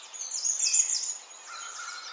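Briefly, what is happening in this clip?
Birds singing.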